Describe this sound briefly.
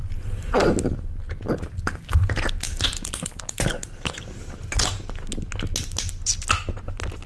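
Close-miked wet mouth sounds from sucking and licking a green apple candy: irregular smacks, clicks and slurps, some sharp and loud.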